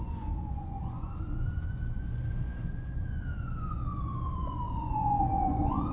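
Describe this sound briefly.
Siren wailing.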